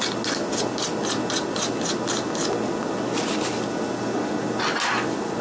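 A nut being spun by hand onto the screw that holds a round metal plough blade to a wooden handle block. It makes quick, even little metallic clicks, about four a second, for the first two and a half seconds, then one louder scrape about five seconds in.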